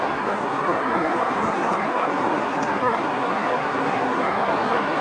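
Steady rushing outdoor background noise with no distinct event, and a few faint, brief high chirps scattered through it.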